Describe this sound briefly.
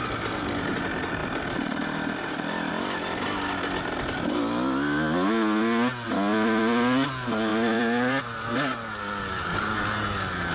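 Honda CR125 two-stroke single-cylinder motocross engine being ridden, its revs rising and falling over and over, with brief drops as the throttle closes. The bike is running on a burnt clutch, which the rider gives as the reason it goes so slowly.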